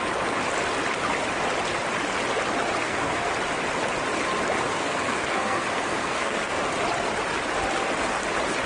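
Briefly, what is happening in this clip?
Shallow brook running over flat rock shelves: a steady, even rush of water.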